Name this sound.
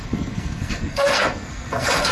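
broom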